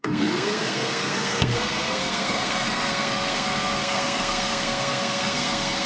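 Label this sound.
vacuum cleaner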